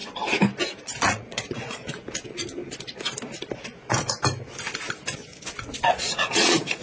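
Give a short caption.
Eating sounds: a spoon and chopsticks clicking against a plate and a small glass sauce jar in irregular short clicks.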